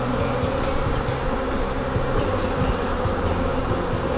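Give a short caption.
Steady buzzing of a large mass of honey bees crowding an open hive box, many of them fanning.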